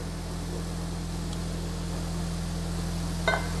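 Parts tumbler running in the shop, a steady low hum that does not change.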